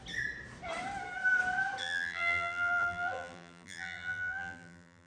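Cats meowing: about five drawn-out meows, two of them overlapping in the middle, and a short one near the end.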